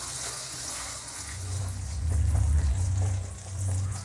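Jaggery melting with ghee and a little water in a nonstick pan, sizzling faintly while a spatula stirs and scrapes it. A low hum comes in about one and a half seconds in.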